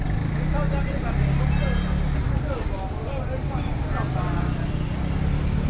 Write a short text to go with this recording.
Walking through the market, Traffic Sound, Binaural recordings, Zoom H4n+ Soundman OKM II